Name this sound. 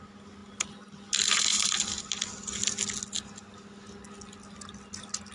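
clay pot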